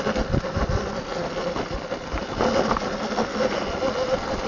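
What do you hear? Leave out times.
Electric dirt bike's motor whining steadily on the trail, its pitch wavering up and down with speed, over a low rumble with a few short knocks.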